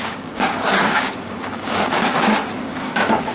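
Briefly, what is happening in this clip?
A knife sawing through crisp, crumb-coated deep-fried toast croquettes on a metal counter, in irregular crunching strokes.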